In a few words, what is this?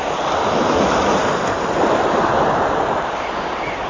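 sea waves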